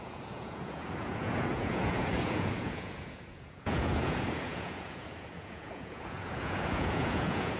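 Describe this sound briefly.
Small waves breaking and washing up on a sandy beach.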